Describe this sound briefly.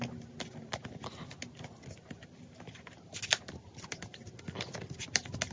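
Clear sticky tape being peeled and torn off a paper card sleeve.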